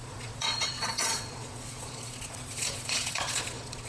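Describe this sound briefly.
Kitchen knife cutting through whole garlic bulbs and knocking on a wooden cutting board, with the crackle of dry papery garlic skin: a handful of short, sharp knocks and crackles.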